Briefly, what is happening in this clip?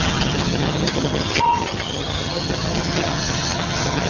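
High electric whine of 1/8-scale brushless on-road RC cars racing, several motors at once, rising and falling in pitch as they accelerate and brake, over a steady low rumble.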